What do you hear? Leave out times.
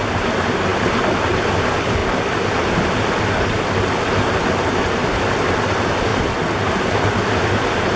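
Rainwater runoff after a rainstorm trickling down a mossy rock face: a steady sound of running water.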